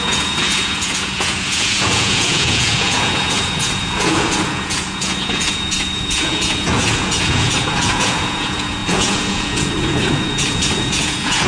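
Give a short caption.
Forging-line machinery running: an induction billet heater, feed conveyor and forging press. A steady high whine and constant machine noise sit under frequent sharp metal clanks and knocks.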